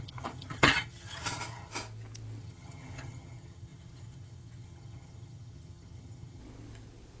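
Small clicks and taps of kit parts and tools being handled on a tabletop, the sharpest about half a second in, with a few more just after, over a steady low hum.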